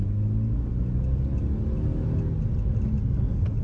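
Tata Nano's rear-mounted two-cylinder petrol engine pulling in first gear, heard from inside the cabin. Its pitch rises over the first two seconds as the car accelerates, then eases.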